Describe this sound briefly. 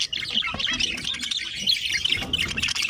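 A flock of caged zebra finches calling and singing at once: a continuous, busy chatter of many short, high chirps and calls overlapping one another.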